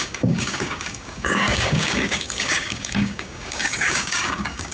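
Diamond painting canvas being handled and shifted: faint crinkling and rustling in a few short stretches, with a few small clicks.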